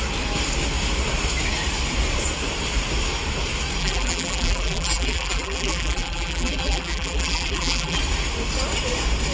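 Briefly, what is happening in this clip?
A freight train of open coal wagons rolling past, with a steady, even rumble of wheels on rail.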